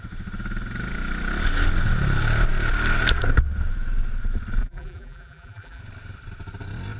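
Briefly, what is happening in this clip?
ATV engine running and revving through mud and brush, with sharp knocks and scrapes.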